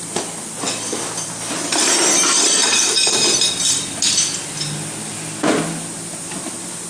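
Scattered clinks and knocks of hard objects being handled, with a rustling, clattering stretch about two seconds in and one sharp click about five and a half seconds in.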